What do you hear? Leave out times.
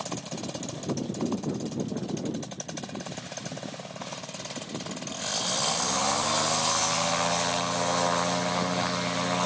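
Paramotor engine and propeller: a rough, rattling idle.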